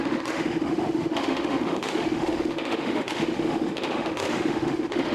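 Truck engine running under way, heard from inside the cab: a steady drone over road noise, with irregular knocks and rattles throughout.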